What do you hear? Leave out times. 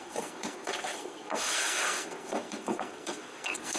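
Hands working a ball of roti dough on a wooden cutting board: scattered soft knocks and taps.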